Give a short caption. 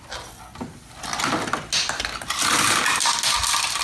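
Small hard toy dishes and cups clicking and clattering as a toddler plays with a toy kitchen.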